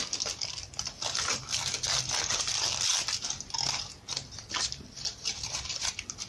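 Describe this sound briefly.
Aluminium foil crinkling and crackling as it is scrunched, wrapped and pressed tight by hand around a small wire armature, a steady run of crackles throughout.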